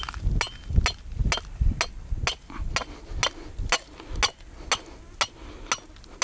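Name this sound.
rock on stake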